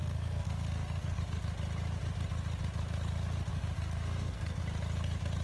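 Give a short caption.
Bolens HT20 garden tractor's engine running at a steady speed, a constant low hum with no revving.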